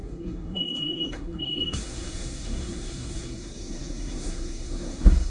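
Inside a Solaris Urbino 9 IV LE Electric bus: a steady electric hum, two short high beeps about half a second in, then a long hiss of air lasting about three and a half seconds, with a heavy thump near its end.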